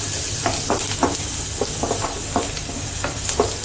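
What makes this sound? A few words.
frying garlic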